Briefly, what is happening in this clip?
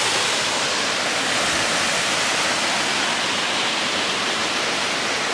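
Small waterfall cascading over rocks.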